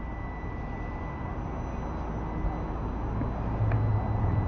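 Ducati Streetfighter's L-twin idling low and steady, with a thin steady whine from an add-on cooling fan on the regulator-rectifier, fitted because the regulator runs hot when the bike stands idling. The low engine hum grows a little louder about three and a half seconds in.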